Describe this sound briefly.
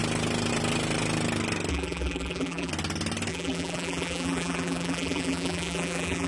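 Outrigger boat's engine running steadily and loud under way, with water rushing along the hull.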